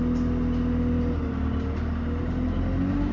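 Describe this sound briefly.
Bus engine idling steadily, heard from inside the passenger cabin.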